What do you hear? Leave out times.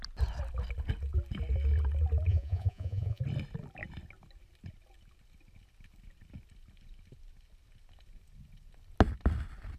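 Underwater bubbling and gurgling from a diver's exhaled breath, in two long rumbling bursts with a loud hiss between them. A few sharp clicks come through as well.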